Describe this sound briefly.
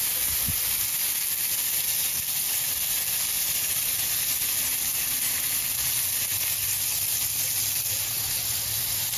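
Butter and bacon-wrapped sandwiches sizzling steadily on a Blackstone flat-top griddle over low heat, with a few faint knocks.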